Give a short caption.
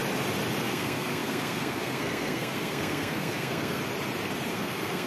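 Swollen, fast-flowing muddy stream in flood after heavy rain, rushing over rocks close by. A loud, steady rushing that does not let up.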